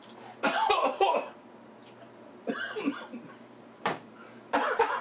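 A man coughing and huffing in about four short bouts, mouth full of food too hot to eat.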